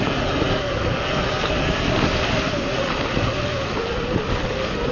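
Sur Ron Ultra Bee electric dirt bike riding a dirt trail: a steady electric motor whine over the noise of the chain and tyres, with a single knock about four seconds in.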